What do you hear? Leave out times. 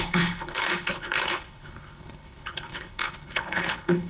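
Small plastic Lego pieces clicking and clattering as they are set down and pushed around on a hard tabletop.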